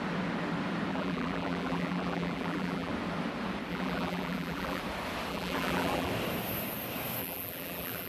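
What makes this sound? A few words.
bullet train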